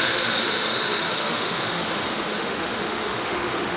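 NJ Transit Arrow III electric multiple-unit railcar at the platform: a sharp air hiss that fades over about two seconds, then the steady hum and rumble of the car's equipment.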